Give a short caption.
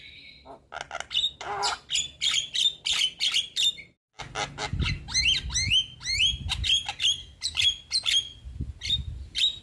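Javan myna chattering in rapid runs of short, quickly sweeping squeaky notes, with brief pauses between bursts.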